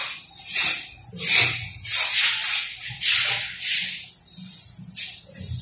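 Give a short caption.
Repeated short scraping strokes, about ten of them at an irregular pace, such as a trowel makes working cement mortar for floor tiles.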